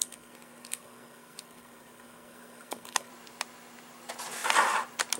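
Light clicks and handling noise as fingers twist at the handle end of a toy illuminating wand to open its battery compartment, with a short scraping rustle about four and a half seconds in.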